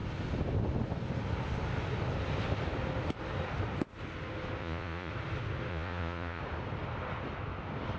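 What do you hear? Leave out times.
Jet engine noise from an arriving Boeing 787 airliner with GEnx turbofans.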